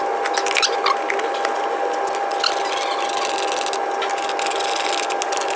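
Light clicks and plastic knocks of an airbox cover being set back on and its small screws run down with a nut driver, over a steady faint whine.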